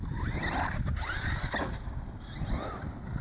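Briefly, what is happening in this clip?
Arrma Kraton 4S RC monster truck's brushless electric motor whining as it revs up and down over and over, with its tyres scrabbling on dirt and repeated knocks.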